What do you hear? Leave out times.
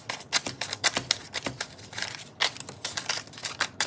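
Paper banknotes being handled and sorted by hand: an irregular run of crisp rustles, flicks and soft slaps as bills are picked up, flipped through and laid down on a hard tabletop.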